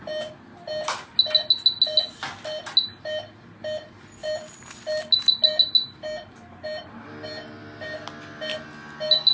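Veterinary anaesthesia monitor beeping with each heartbeat of a sedated wolf, a steady pulse of a little under two beeps a second that signals a stable heart rhythm. Short runs of quicker, higher-pitched beeps cut in three times.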